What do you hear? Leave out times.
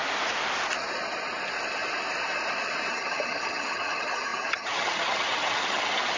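Steady hissing, rushing outdoor background noise with no clear pattern, broken by four sharp clicks.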